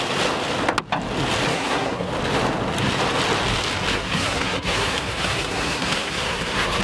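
Heavy rain drumming steadily on the roof and windshield of a moving car, heard from inside, over a low rumble of the car on the wet road. One brief sharp click about half a second in.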